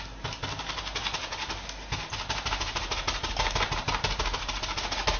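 Natural sponge dabbed and rubbed against a rough plaster wall, a rapid run of soft scratchy pats that grows a little louder.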